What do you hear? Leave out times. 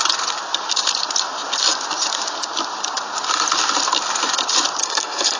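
A small tit bathing in a shallow plastic dish of water: repeated splashing and fluttering, with about five louder flurries, over a steady patter of small ticks and drips.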